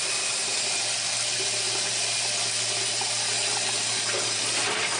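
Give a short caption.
Steady rushing of a large stockpot boiling on a gas range over a low hum.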